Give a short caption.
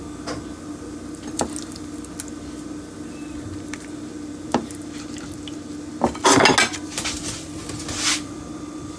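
Small clinks and taps of a utensil against dishes as cooked shrimp are served onto tortillas on a plate.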